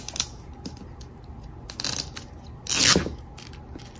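Clear plastic wrap on a Mini Brands capsule ball crinkling and tearing as fingers pick it off the seam: a few short crackles, then a louder, longer tear about three seconds in.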